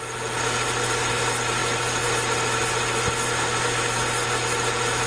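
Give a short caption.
Metal lathe running while a hand-fed parting tool cuts into a spinning bushing: a steady machine hum under the noise of the cut, with a thin high squeal from the tool, strongest early on and just before each pause.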